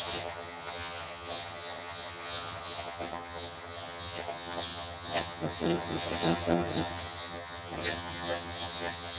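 Belgian Shepherd (Groenendael) puppies chewing and tearing at raw meat, making faint smacking and clicking sounds. The sounds grow louder in a short cluster a little past the middle.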